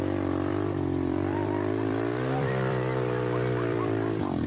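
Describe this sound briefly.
ATV engine running on a dirt track.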